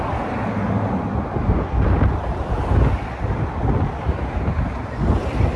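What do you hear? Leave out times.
Wind buffeting the microphone outdoors: a steady, dense rush of wind noise with a few brief sharp knocks.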